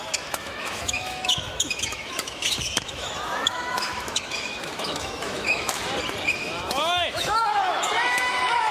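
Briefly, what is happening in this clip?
Badminton doubles play on a wooden sports-hall floor: sharp racket hits on the shuttlecock and shoes squeaking on the court.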